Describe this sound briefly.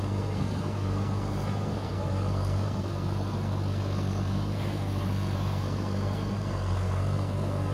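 JCB 3DX backhoe loader's diesel engine running steadily under load as the rear backhoe arm digs wet soil.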